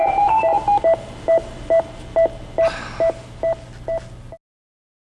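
Operating-theatre patient monitor beeping rapidly, a little over two beeps a second, with a second, higher alarm tone overlapping at first. The sound fades and cuts off to silence about four and a half seconds in.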